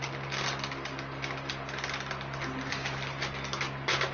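A small packaging pouch crinkling and rustling as it is pulled open by hand: a run of light crackles, with one sharper crackle near the end.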